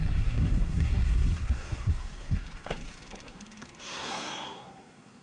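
Mountain bike rolling down a dirt trail: loud low rumble of wind on the helmet-camera microphone and tyres over the ground, with knocks and rattles from the bike, fading as it slows. About three and a half seconds in, a brief hiss, then it goes quieter.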